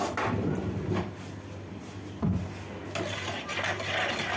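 A few separate clinks and knocks of a metal spoon against a plastic mixing bowl, one heavier thud about halfway, then the spoon stirring yeast into lukewarm water with soft scraping near the end.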